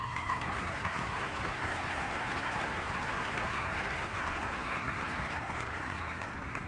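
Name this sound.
crowd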